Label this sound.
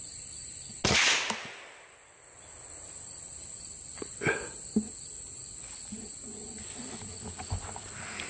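gunshot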